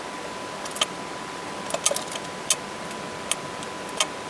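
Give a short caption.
Scattered sharp clicks and light clatter of wires, small parts and hand tools being handled during wiring work, some louder than others, over a steady faint high-pitched tone.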